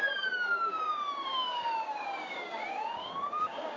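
Ambulance siren wailing: its pitch falls slowly for nearly three seconds, then rises again before breaking off near the end, over the noise of a crowd.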